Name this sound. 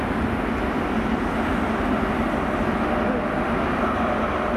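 diesel train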